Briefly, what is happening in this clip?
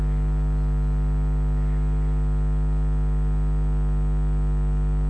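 Loud, steady electrical mains hum: a low buzz with a long stack of even overtones that never changes.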